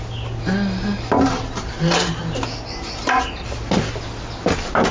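Wooden boards knocking and clattering against each other as timber is sorted and lifted off a stack: about six separate knocks.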